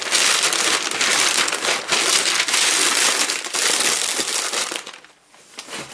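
Sheets of newsprint packing paper being crumpled and wrapped around a cup: loud crinkling and rustling in several surges, stopping about four and a half seconds in.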